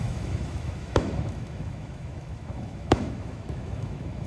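Fireworks going off: two sharp bangs, about a second in and again two seconds later, over a steady low rumble.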